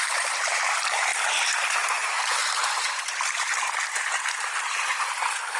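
Dog splashing through shallow river water, a dense crackle of splashes that begins with one sharp splash and slowly fades as the dog moves away.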